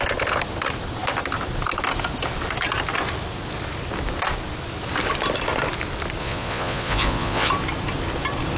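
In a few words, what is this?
gear handling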